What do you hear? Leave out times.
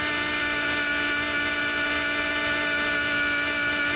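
Air-driven pilot-ladder winch running steadily as it heaves up the combination ladder: a loud machine whine made of several steady tones that hold unchanged throughout.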